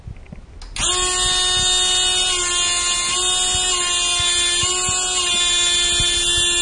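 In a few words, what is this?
water pump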